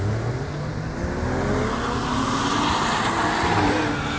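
Porsche 911 GT3's flat-six engine running at low revs close by as the car pulls up and stops, its pitch gliding up and down. A rushing noise swells about three seconds in.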